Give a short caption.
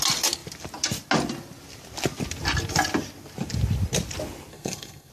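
Metal clunks, knocks and scrapes of an 11 hp Briggs & Stratton engine being set down on a riding mower's frame and shifted into place.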